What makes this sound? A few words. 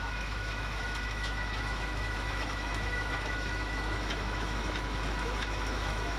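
train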